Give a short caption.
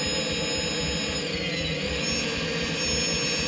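Bench drill press running at steady speed with a high whine, its 4 mm bit boring into a block of extruded polystyrene foam.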